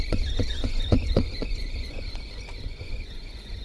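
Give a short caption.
Spinning reel being cranked against the weight of a hooked fish, its gears giving a steady high whine.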